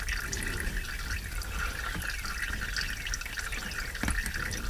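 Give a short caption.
Used engine oil streaming steadily into a drain bucket, a continuous filling sound with a few faint clicks, as the old oil drains from the engine and the loosened oil filter.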